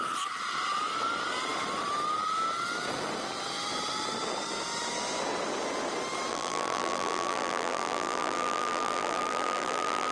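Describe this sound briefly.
Zipline trolley running along a steel cable: a whine that rises in pitch as it picks up speed, holds steady.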